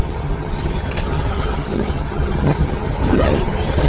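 Steady vehicle noise with rustling against the microphone, and a brief squeaky sound about three and a half seconds in, the loudest moment.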